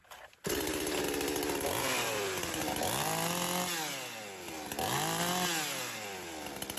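Two-stroke petrol chainsaw engine comes in suddenly and loud about half a second in, then is revved hard twice with the bar on a log, the pitch climbing and falling back each time. The engine runs freely but the chain does not cut, because the chain has slipped off the drive sprocket.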